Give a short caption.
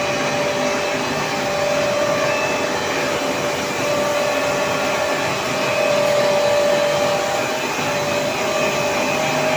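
Five-layer cast stretch film extrusion lines running.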